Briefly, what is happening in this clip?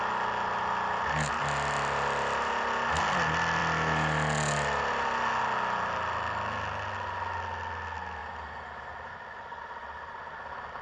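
Motorcycle engine running through a series of bends on a downhill road.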